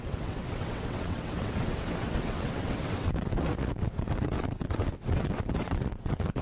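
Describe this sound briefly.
Wind rushing on the camcorder microphone.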